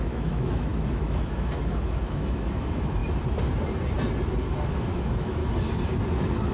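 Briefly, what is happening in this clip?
Passenger train running through a station, heard from on board: a steady rumble of wheels on rails with irregular clicks and knocks from rail joints and points.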